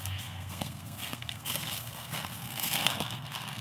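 Footsteps on dry fallen leaves and dirt: a string of light, irregular steps.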